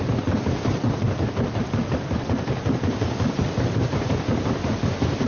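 Paddle steamer's paddle wheels thrashing the water: a steady, heavy churning made of rapid, uneven slaps and splashes.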